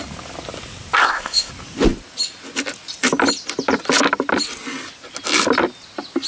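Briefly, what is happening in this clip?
Kitchen cleaver and knife chopping vegetables on a wooden board.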